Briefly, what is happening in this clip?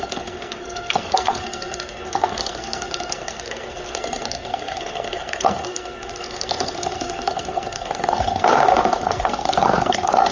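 Electric hand mixer beating cake batter in a bowl, its motor running steadily with occasional knocks of the beaters against the bowl.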